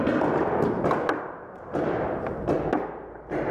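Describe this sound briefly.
Three sharp cracks of paintball fire.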